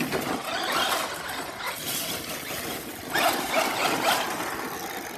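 Traxxas radio-controlled truck driving fast across grass and onto concrete, its motor whining up and down with the throttle over the rush of the tyres.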